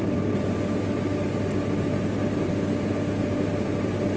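Steady low machine hum over a faint even hiss, the room's background noise, with one faint tick about two seconds in.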